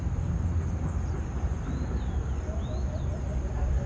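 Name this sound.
construction machinery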